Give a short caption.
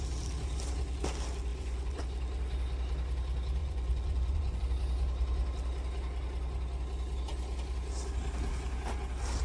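Diesel engine of an XCMG XE135B excavator idling with a steady low hum.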